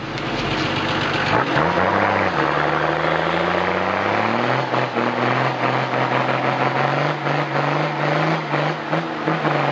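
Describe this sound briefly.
Off-road 4x4's engine revving hard under load as its wheel is driven through a deep mud rut.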